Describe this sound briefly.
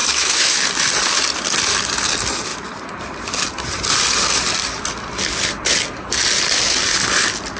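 Packaging handled by hand as a boxed speaker is taken out and unwrapped: irregular rustles with a few short, sharp clicks.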